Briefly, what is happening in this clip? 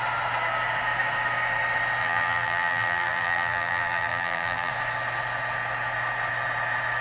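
HO scale model freight train rolling past on the layout: a steady whir of the wheels and motor, mixed with the diesel engine sound played by a sound-equipped model locomotive's onboard speaker.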